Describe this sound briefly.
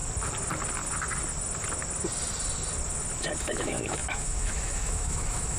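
Steady high-pitched chirring of crickets, with scattered short clicks and rustles of hands tearing grilled ribs apart on a banana leaf, and a few brief murmured voices.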